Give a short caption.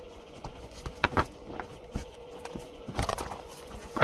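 Tarot cards being handled between draws: scattered sharp taps and clicks at irregular moments, about half a dozen, over a faint steady hum.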